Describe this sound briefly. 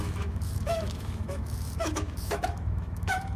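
Monty 20-inch trials bike being hopped about on concrete curbs: a scatter of short squeaks and knocks from its brakes, tyres and frame, over a steady low rumble.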